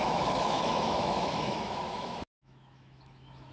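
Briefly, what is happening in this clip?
Intermodal container freight train running past, its wagons giving a steady rumble and rattle of wheels on rail.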